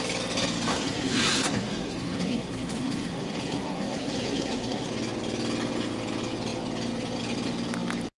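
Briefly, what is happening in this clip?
Kubota mini excavator's diesel engine running steadily while its bucket digs in sand.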